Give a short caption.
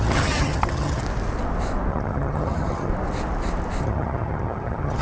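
A baitcasting rod and reel being handled and cast.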